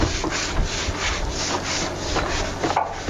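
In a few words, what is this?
deck brush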